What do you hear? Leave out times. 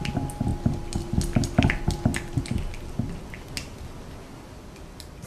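Whisk beating egg yolks in a glass mixing bowl.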